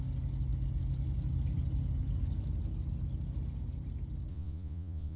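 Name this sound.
boat engine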